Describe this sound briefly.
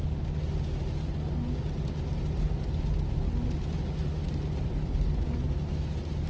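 Steady engine and tyre noise heard inside a Jeep's cabin while driving on a wet road.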